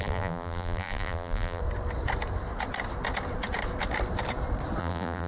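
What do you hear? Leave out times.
Irregular metallic clicks and clinks of a spanner, the injector stand and the parts of a Delphi diesel injector being handled as the injector is unscrewed and taken apart.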